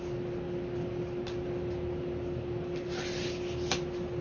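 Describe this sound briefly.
Pages of a K-pop album photobook being turned by hand, about four soft paper swishes, over a steady hum.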